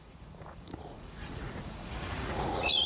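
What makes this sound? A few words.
bird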